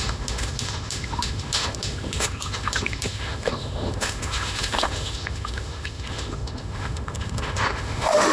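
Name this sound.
water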